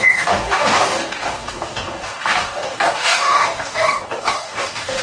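American Bully puppy whimpering in several short, high cries, with scattered clicks and rustling around it.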